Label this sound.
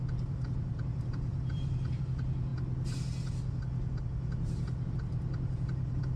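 truck engine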